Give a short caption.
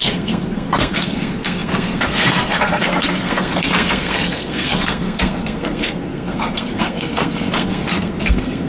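Paper pattern pieces rustling and scraping as they are handled and slid on a cutting mat.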